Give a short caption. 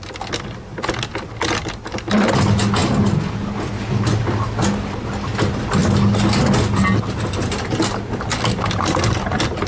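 Water-mill gearing turning.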